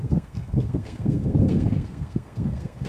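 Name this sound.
wind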